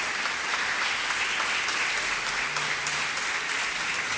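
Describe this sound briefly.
Audience applauding: dense, steady clapping from many hands that keeps up without a break.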